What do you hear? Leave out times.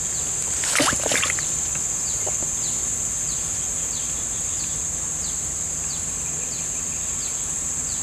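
Steady high-pitched insect drone.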